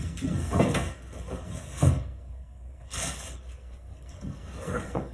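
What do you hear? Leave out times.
Rummaging in an open refrigerator: containers knock and clatter against the shelves, with some rustling between the knocks.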